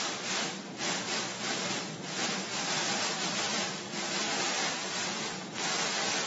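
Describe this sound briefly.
Metal powder sprinkled into a Bunsen burner flame, burning off in a shower of sparks.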